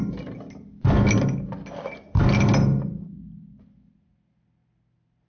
For the 2021 production of Christmas Carol I created an enhance version of Marley knocking. The knock is enhanced with a piano note and a chain.